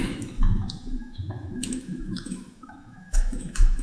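A few faint, spaced-out computer mouse clicks.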